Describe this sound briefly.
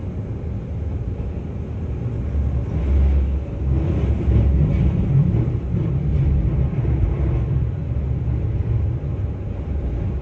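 Keihan 600 series train running along the track.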